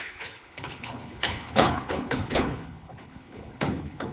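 Irregular knocks and clatter, about ten in all with a busier stretch in the middle, from a thin crush panel being handled, knocked against the tube frame and pressed into place in a race car's cockpit.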